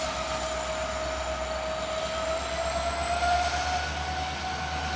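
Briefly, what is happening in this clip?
Slow-moving freight train led by an EMD diesel locomotive, its wheels squealing steadily in a high pitch that wavers slightly, over the low hum of the engine, with a few clanks.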